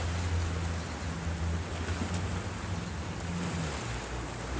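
Cruise boat's motor droning steadily under way, with water rushing along the hull. The engine note shifts about four seconds in.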